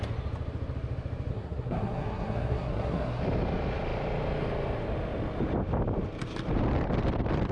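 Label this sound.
motor scooter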